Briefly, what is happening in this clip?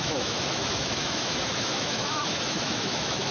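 Small waterfall, water pouring over a mossy stone lip with a steady rushing noise.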